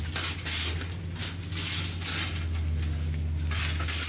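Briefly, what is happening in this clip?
Steel rebar and tie wire clinking and scraping as a pile reinforcement cage is tied by hand, in irregular metallic clicks, over a steady low hum.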